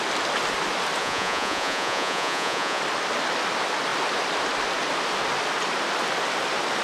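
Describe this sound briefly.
Creek water running steadily over small rapids, an even rushing noise without a break.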